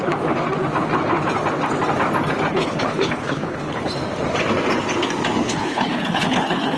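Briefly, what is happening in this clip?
Komatsu PC200 hydraulic excavator's diesel engine running under load as the bucket digs and moves broken rock in shallow water, with frequent knocks and clatter of stones.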